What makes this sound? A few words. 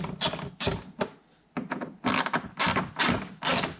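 ratcheting screwdriver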